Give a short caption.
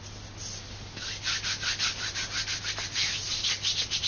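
Palms rubbing together close to a binaural microphone in quick back-and-forth strokes.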